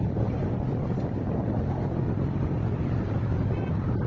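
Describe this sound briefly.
Wind buffeting the microphone of a two-wheeler riding along at speed: a steady low rumble, with engine and traffic noise under it.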